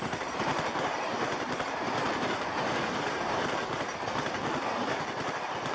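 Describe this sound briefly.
An EMD WDP-4 diesel locomotive hauling a Shatabdi Express passes at high speed: a loud, steady rush of engine and wheels on the rails.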